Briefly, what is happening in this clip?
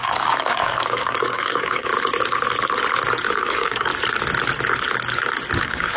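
Freshly brewed filter coffee pouring from a thermal carafe into a ceramic mug.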